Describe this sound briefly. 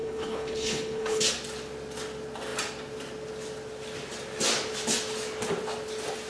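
Deer hide being worked off a hanging carcass by hand and knife: several short scrapes.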